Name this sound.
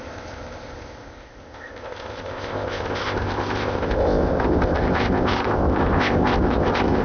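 locomotive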